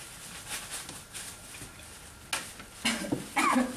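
A woman breathing hard after six minutes of maximal hyperventilation on dry gas, then coughing several times from about two and a half seconds in, the coughs louder than the breathing; the airway is dried out by the challenge.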